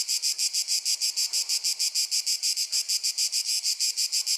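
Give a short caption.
A dense chorus of summer insects chirring, a high-pitched rapid pulsing that holds steady and loud.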